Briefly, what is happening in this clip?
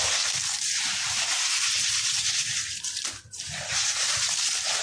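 Dry red dirt crumbled by hand into a basin of muddy water.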